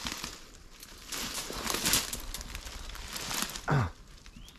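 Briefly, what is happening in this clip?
Brambles and undergrowth rustling and crackling as someone pushes through them on foot, in repeated surges.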